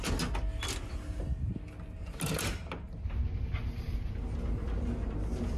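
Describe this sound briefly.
Steady low rumble of a ferry underway.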